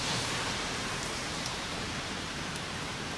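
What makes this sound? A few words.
rain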